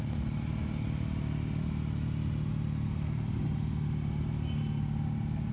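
BMW R nineT's 1,170 cc boxer twin engine running steadily at low revs, with no revving.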